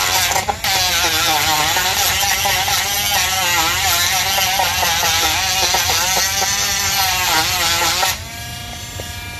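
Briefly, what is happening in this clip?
Cordless Dremel rotary tool with a sanding wheel grinding old tire glue off an RC car wheel, its pitch wavering under the load.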